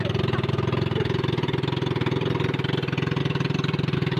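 Engine of a motorized outrigger boat (bangka) running steadily under way, with a fast, even pulse.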